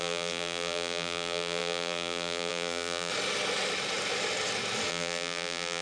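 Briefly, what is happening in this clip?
Pillar drill press running with a steady motor hum, its spindle tool working against a truck clutch disc that is turned slowly by hand, giving a steady grinding noise.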